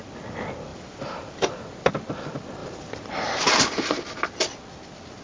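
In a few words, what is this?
paintbrush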